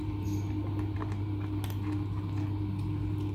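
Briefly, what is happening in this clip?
Kittens crunching dry kibble from a plastic bowl: faint, scattered small clicks over a steady low hum.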